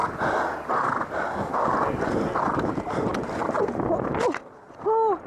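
Galloping horse under a rider: a rough, rhythmic beat of hooves and heavy breathing mixed with wind rush, which cuts off suddenly about four and a half seconds in. A short high-pitched call follows near the end.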